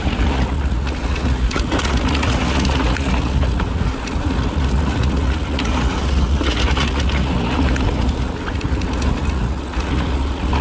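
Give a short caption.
Mountain bike descending a dirt and rock trail: heavy rumble of wind on the microphone and tyres over the ground, with scattered clattering as the bike rattles over rough spots.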